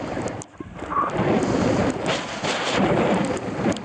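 Wind buffeting a bike-mounted camera's microphone while riding, a loud rumbling rush that drops away briefly a little under a second in.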